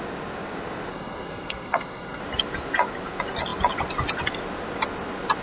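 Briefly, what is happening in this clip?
Light tapping and clicking from a paintbrush being worked, over a faint steady hiss: a few scattered taps.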